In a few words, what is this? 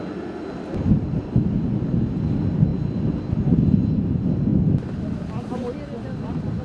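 airliner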